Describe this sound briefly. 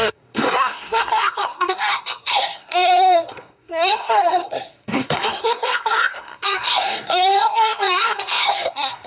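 A baby laughing hard, in repeated bursts of rapid, wavering laughter with short pauses for breath between them.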